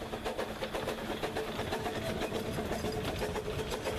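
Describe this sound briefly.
Narrow-gauge steam train, the locomotive Dolgoch with its vintage four-wheeled carriages, running past with a rapid clatter of wheels over the rail joints.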